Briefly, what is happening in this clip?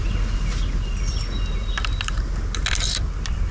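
Handling of a Remington Nylon 66 .22 rifle: a scattered series of sharp plastic-and-metal clicks and knocks.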